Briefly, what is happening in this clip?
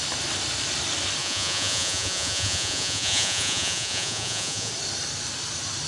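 Minced meat sizzling in a nonstick wok as it is stirred with a slotted spatula: a steady frying hiss with scraping, while the pre-fried mince is mixed into the spiced masala.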